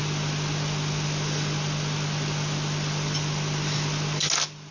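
Steady electrical fan hum with a low mains buzz, from the soldering bench equipment. A couple of sharp clicks come about four and a half seconds in, and the hum then drops away near the end.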